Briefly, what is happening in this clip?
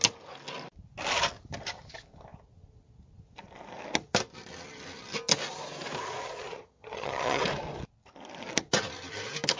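Fingerboard tricks.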